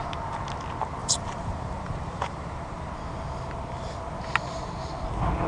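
Steady low outdoor background rumble with a few faint, scattered clicks and taps.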